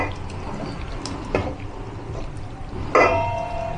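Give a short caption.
A utensil knocking against a bowl while mashing khoa with milk into a batter base.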